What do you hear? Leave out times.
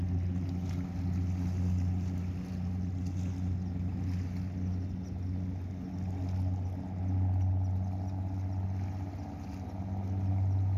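Express passenger riverboat under way at speed, its engines giving a steady low drone over the rush of its wake.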